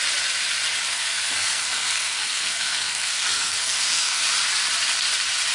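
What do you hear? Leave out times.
Sabudana khichdi frying in a nonstick pan while it is stirred with a wooden spatula: a steady sizzling hiss.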